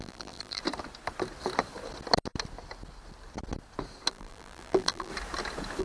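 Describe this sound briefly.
Irregular knocks, taps and small splashes as fishing gear is handled in and against a plastic kayak on the water.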